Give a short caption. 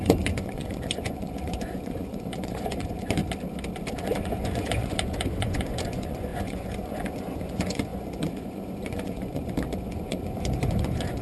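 Spinning reel being cranked, its gearing giving a fast, continuous ticking rattle over a steady low rumble.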